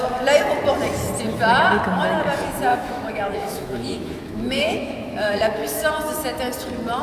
A short excerpt from a tour about the observatory, taken from inside the observatory. Unfortunately the sound of the roof opening did not record very well so is not included, but in this recording you can hear the echoes of the guide's voice.